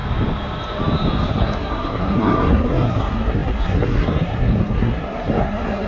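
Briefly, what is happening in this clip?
Wind buffeting the camera microphone: a loud, uneven low rumble that comes in gusts.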